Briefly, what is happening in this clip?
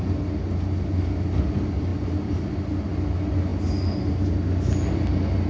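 MTR M-Train metro train running in a tunnel, heard from inside the car: a steady rumble of wheels on rail with a low motor hum and a few light clicks, as it comes into a station.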